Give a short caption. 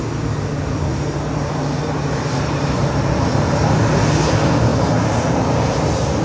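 Airbus A320's twin jet engines running at taxi power as the airliner taxis close by.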